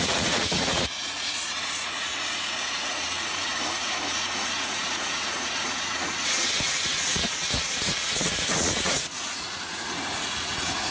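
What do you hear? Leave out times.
Ecoquip vapor abrasive blaster nozzle spraying a wet crushed-glass slurry against painted truck sheet metal.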